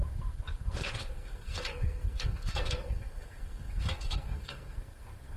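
A canary moving about its wire cage: irregular sharp clicks and taps, about ten over the few seconds, as it lands on perches and bars. A low rumble runs underneath.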